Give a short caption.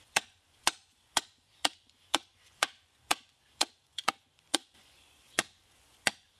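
Hatchet chopping into a birch log set on a wooden chopping block.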